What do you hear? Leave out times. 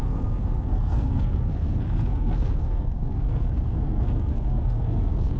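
Car driving on a rough dirt road, heard from inside the cabin: a steady low rumble of engine and tyres on the unpaved surface.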